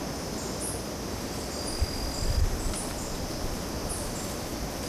Costa Rica 6 Jungle Birds Insects
summer, hike, birds, central-america, insects, jungle